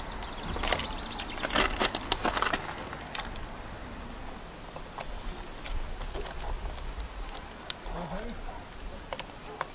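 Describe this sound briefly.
Scattered small clicks and taps of hands handling parts of a Yamaha Virago 535's carburettor.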